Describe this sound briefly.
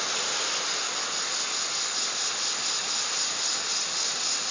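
Vacuum cleaner suction rushing air through a Lego vacuum engine: a steady loud hiss with a fast fluttering pulse.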